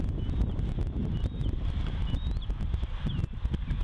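Wind buffeting the camera's microphone: a loud, uneven low rumble that rises and falls. A few faint, short high chirps sit above it.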